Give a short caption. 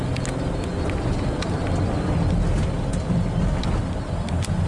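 Low, steady rumble of road and engine noise heard from inside a slowly moving car, with scattered faint clicks.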